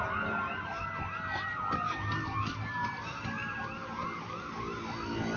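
Emergency-vehicle sirens. One runs a fast yelp of about three rising-and-falling sweeps a second, while another tone slides slowly down in pitch.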